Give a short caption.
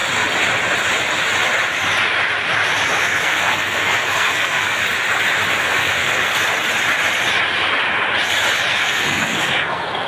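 Heavy hailstorm: a loud, steady, dense clatter of hailstones pelting down on the ground and foliage.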